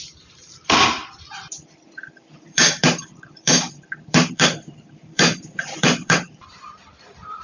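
A Chinese cleaver striking garlic cloves on a thick round wooden chopping block. One heavier knock with a short ring comes first, then about ten sharp hits in quick pairs over some four seconds, followed by quieter handling.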